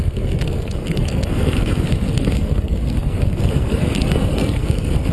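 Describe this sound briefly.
Wind rushing over a helmet-mounted camera's microphone while skiing downhill, with the hiss and scrape of skis on snow.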